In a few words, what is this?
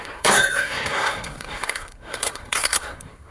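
pistol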